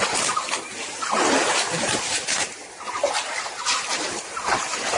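Shallow stream water splashing and sloshing in short, irregular bursts as people wade through it and grope along the bottom by hand.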